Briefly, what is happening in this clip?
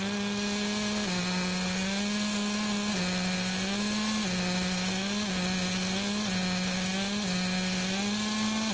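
Traxxas T-Maxx's O.S. CV.15 two-stroke nitro engine idling.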